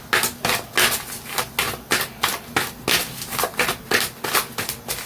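A deck of tarot cards being shuffled by hand: a steady run of short card snaps, about three a second.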